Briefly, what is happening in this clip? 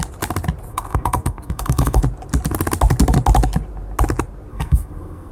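Typing on a computer keyboard.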